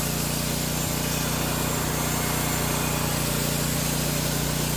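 Small engine of a compact tracked walk-behind trencher running steadily under load as its digging chain cuts a trench through dirt.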